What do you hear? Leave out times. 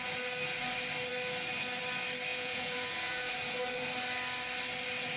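CNC router spindle whining steadily on several held tones as its bit carves a relief pattern into a wooden door panel, with the hiss of the cutter through the wood beneath.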